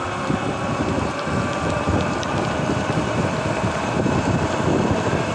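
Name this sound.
electric motorbike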